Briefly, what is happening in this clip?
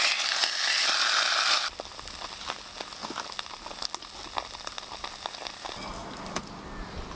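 Food sizzling and crackling as it fries in a pan, with a dense patter of small pops.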